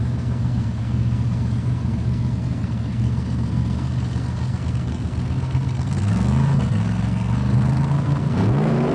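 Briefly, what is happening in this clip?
Drag racing cars' engines running steadily and loudly at the starting line.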